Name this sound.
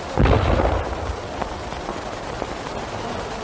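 cannon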